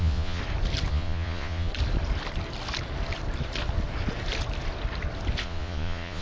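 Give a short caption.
Wind buffeting the microphone in a constant low rumble, with many irregular small splashes and slaps of choppy water against a kayak's bow as it is paddled.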